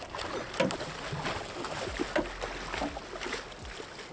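Water splashing and sloshing at a boat's side as a hooked cobia thrashes beside the hull, with several sharp splashes or knocks, the loudest about a second in.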